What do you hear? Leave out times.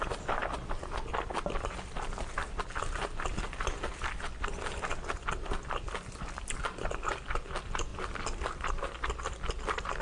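Close-miked chewing and biting of spicy tuna and flying-fish-roe bibimbap, a dense run of small wet clicks and smacks, with a metal spoon scraping and scooping in a stainless steel bowl.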